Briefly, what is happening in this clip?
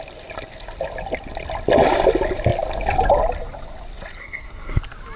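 Water heard by a submerged camera: sloshing and gurgling bubbles, dull and low.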